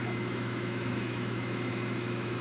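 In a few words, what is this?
machine hum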